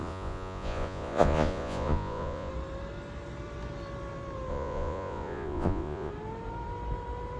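Electric motor of a Volkswagen Polo 6N Open Air's power folding fabric roof whining steadily as the roof slides back. There is a click about one and a half seconds in. About six seconds in a second click comes as the pitch dips briefly, then the motor runs on.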